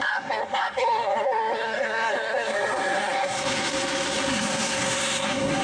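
Steam locomotive 60163 Tornado's whistle sounding a three-note chord. It is broken into a few short toots about half a second in, then held in a long blast until nearly three and a half seconds in. The locomotive then passes close by with a loud rush of steam and exhaust.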